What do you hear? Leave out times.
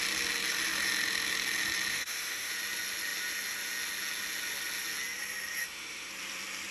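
Steel ball and roller bearings clinking and clanking as they are handled and set down on a wooden workbench.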